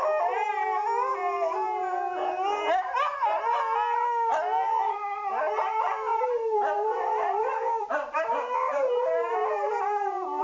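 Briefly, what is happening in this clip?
Two Siberian huskies howling together in a long duet, their wavering, overlapping howls sliding up and down in pitch with only brief breaks for breath.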